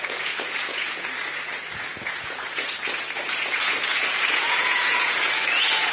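Congregation applauding, a steady patter of many hands clapping, with a few faint voices rising near the end.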